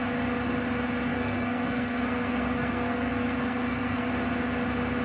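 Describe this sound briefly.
Bosch WAQ28470GB front-loading washing machine spinning its empty drum at full speed, 1400 rpm: steady, even running with one constant whine over the rush of the drum.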